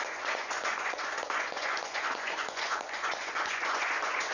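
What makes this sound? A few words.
applause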